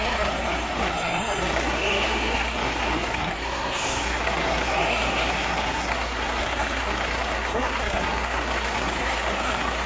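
Military heavy-haul tractor truck's diesel engine running as it slowly pulls a loaded lowboy trailer, with a short hiss of air about three and a half seconds in.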